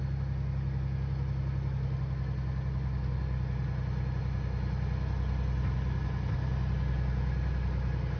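Caterpillar 3406E inline-six diesel of a Freightliner FLD120 semi truck running steadily as the truck rolls slowly, heard from inside the cab. Near the end the engine note drops and gets quieter.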